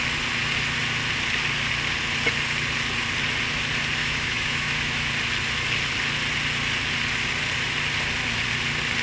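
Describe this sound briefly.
Large park fountain running, its water jets falling into the pool as a steady rushing hiss, with a faint steady low hum beneath.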